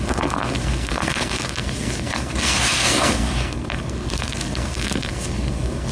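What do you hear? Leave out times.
Hands crumbling and squeezing a crumbly mass of Comet and Ajax scouring powder mixed with gym chalk, giving irregular soft crunches and crackles as the clumps break and the powder falls. The crunches come in clusters, some louder, with short quieter gaps between.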